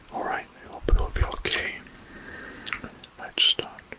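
A man whispering close to the microphone, breathy and unvoiced, in short phrases broken by a few sharp mouth clicks.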